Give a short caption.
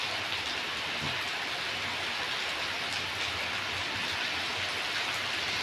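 Heavy rain falling steadily on a wet concrete yard and roofs, with water running off a roof edge and splashing onto the ground: an even hiss of rain.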